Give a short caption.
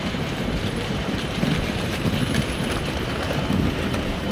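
Steady rumble of road traffic and vehicles running nearby.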